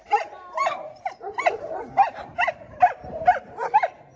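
Several shelter dogs barking and yipping in a rapid run, about three short barks a second, some overlapping.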